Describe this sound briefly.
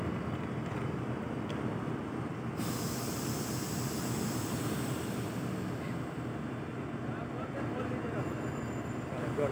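Steady running noise of a stationary train beside a locomotive.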